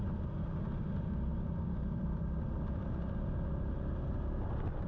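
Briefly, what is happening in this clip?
Motorcycle engine running steadily while riding, over continuous road rumble.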